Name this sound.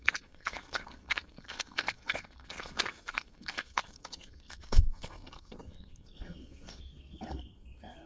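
dog drinking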